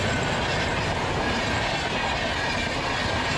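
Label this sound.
train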